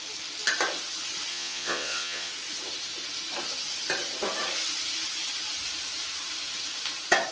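Diced potatoes frying in an aluminium kadhai with a steady sizzle, and a metal spoon knocking against the pan now and then as they are stirred. Near the end come a few louder metal clanks as the aluminium lid goes onto the pan.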